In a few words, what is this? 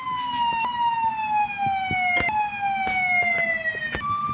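police siren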